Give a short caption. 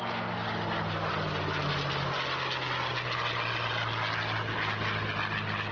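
A P-51 Mustang's V-12 piston engine and propeller and an F-16 fighter flying past together in formation: a loud steady drone whose pitch slides down as they go by, over a wide rushing noise.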